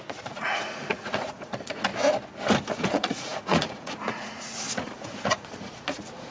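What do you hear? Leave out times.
Hard plastic dashboard trim around a car's glove box clicking and knocking as it is handled and fitted back in by hand: irregular sharp knocks, a few louder ones, with rustling between.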